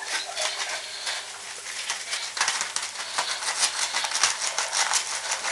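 A dog rummaging with its nose through a pile of torn glossy catalogue pages: paper rustling and crinkling. It grows busier and louder a little under halfway through.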